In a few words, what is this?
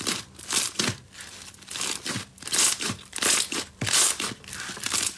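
slime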